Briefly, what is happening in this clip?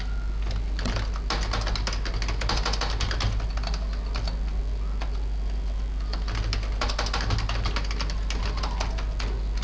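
Computer keyboard typing.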